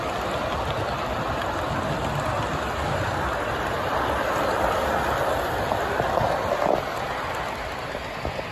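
Model train cars rolling past close by on the track: a steady rattle of metal wheels on the rails, with a few sharp clicks about five and a half to six and a half seconds in.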